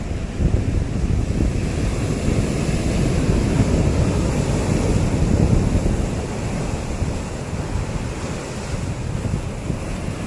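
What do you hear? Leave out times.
Sea surf breaking on a flat rock shelf and washing over it in foam, a continuous rushing that swells louder as each larger wave comes in.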